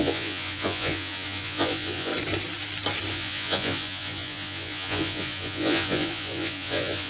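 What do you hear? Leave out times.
Rice noodles and vegetables sizzling in a hot steel wok while being stirred and tossed, with frequent scrapes and taps of a metal spatula against the wok. A steady low hum runs underneath.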